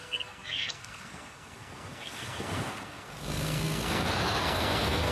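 Bus engine running with a loud rushing hiss from about three and a half seconds in, as the bus comes up alongside; before that, a faint hiss of road traffic.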